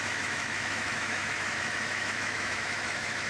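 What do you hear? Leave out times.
Standby generator set's engine running steadily under no electrical load, a constant loud drone with a strong high-pitched component.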